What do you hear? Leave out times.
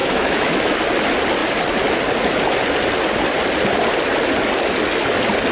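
Steady rushing of flowing water, an even noise that does not change.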